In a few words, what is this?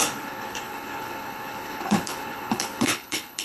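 magnetic gripper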